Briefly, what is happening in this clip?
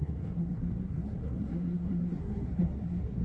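Vintage Brisbane City Council electric tram running along the track, heard from inside the saloon: a steady rumble of wheels on rail under a constant low hum.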